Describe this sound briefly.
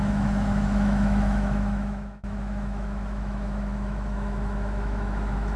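Steady hum and hiss of a heritage steam train standing at the platform, with steam drifting from its 0-6-0 pannier tank engine.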